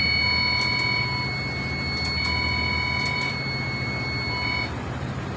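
Switchboard alarm buzzer sounding, with a tone that pulses on and off about once a second, set off by the tripped diesel generator. It runs over the steady low hum of the generators and engine-room machinery, and the alarm cuts off about four and a half seconds in.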